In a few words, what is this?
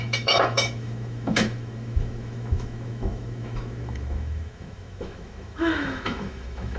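sink tap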